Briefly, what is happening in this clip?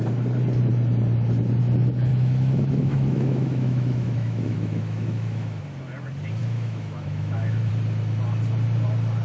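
Toyota Tacoma pickup's engine working under load as it crawls up a steep rock climb.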